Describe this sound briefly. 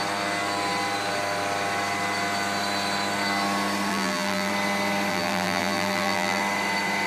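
Small electric blower running steadily with a whine over a rushing noise, as it feeds air to a burning tire-syngas flame.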